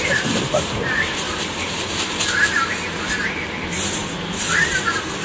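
Thin plastic bag crinkling and rustling as it is untied and pulled open by hand. Short high chirps sound now and then behind it.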